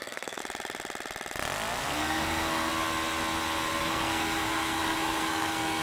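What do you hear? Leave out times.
OS FS-30 Surpass four-stroke glow engine spinning a propeller at full throttle, about 9,000 rpm.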